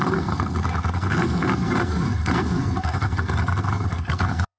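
Motorcycle engine running loudly, its pitch rising and falling as it is revved. It cuts off abruptly near the end.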